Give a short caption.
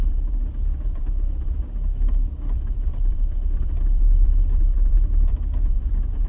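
A Jeep running with a low, uneven rumble.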